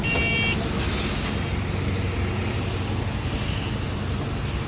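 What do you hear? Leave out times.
Alexander Dennis Enviro400 double-decker bus idling at a stop with a steady diesel hum.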